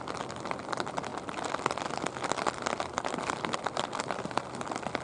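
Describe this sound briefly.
Rain falling on an umbrella held close over the microphone: a dense, irregular run of sharp drop hits over a steady hiss of rain.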